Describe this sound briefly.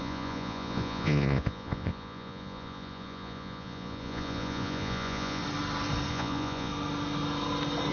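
Wire EDM machine (spark-eroding wire saw) running as it cuts thin brass sheet with a 20 thou wire.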